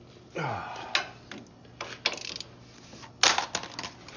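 Metal tools and parts clinking and knocking during hand work at a truck's brake caliper and wheel hub: a few sharp clicks, the loudest about three and a half seconds in. A short falling hum sounds near the start.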